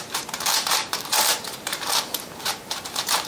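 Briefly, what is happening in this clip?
V-Cube 7 puzzle cube being turned rapidly by hand.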